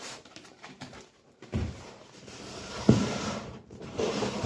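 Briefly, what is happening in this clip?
Cardboard vinyl record sleeves being handled on a desk: irregular rustling and sliding with a few sharp knocks on the tabletop.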